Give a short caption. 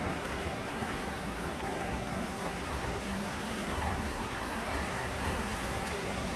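Model trains running on a large miniature railroad layout.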